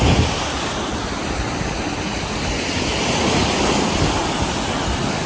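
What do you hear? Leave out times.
Small Lake Erie waves breaking and washing up onto a sand-and-pebble beach.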